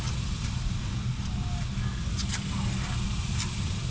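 Worn outer tie rod end being spun off the inner tie rod's threads by hand, giving a few faint metal clicks about two and a half and three and a half seconds in, over a steady low rumble.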